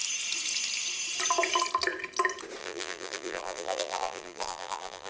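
Water running from a bathroom tap for about a second and a half, then a manual toothbrush scrubbing teeth in rapid back-and-forth strokes.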